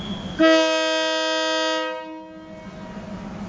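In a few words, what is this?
train horn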